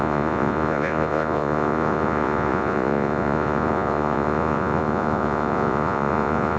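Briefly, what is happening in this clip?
Engine of a moving vehicle running steadily as it drives along, a continuous even drone with no change in pace, and faint voices now and then.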